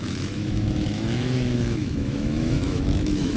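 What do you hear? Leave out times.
Pre-1965 scrambles motorcycles racing on a grass track, several engines at once revving up and easing off as the riders accelerate and brake through the corners. The sound cuts off and restarts abruptly a few times.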